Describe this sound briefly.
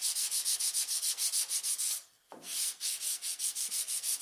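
Hand block sanding of FeatherFill G2 polyester primer on a car hood: long sanding blocks dragged back and forth make a continuous dry, scratchy rasp of quick strokes.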